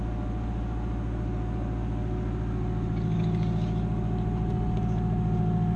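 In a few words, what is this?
machine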